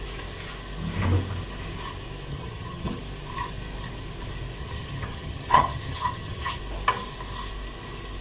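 Julienned carrot sticks sautéing in a little oil in a non-stick frying pan, with a faint, steady sizzle. A wooden spoon stirring them scrapes and taps against the pan a few times.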